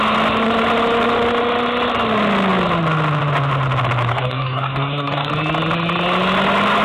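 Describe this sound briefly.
Go-kart engine heard onboard, climbing in pitch as the kart accelerates and falling away as it slows for the corners, several times over.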